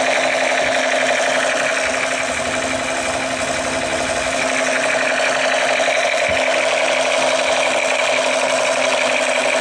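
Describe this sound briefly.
A small motor buzzing steadily with a rapid rattle.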